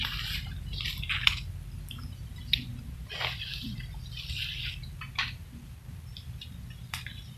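Footsteps and rustling, crackling leaves as people push through dense undergrowth on soft, rain-wet forest ground, over a low handling rumble. The sound cuts out for about half a second near the end and comes back quieter.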